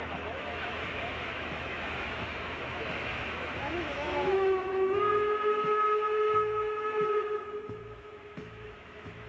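Escatron 2-4-2 steam locomotive hissing steam from its open cylinder drain cocks, then its whistle sounding about four seconds in, sliding up to one steady note held for about three seconds before fading.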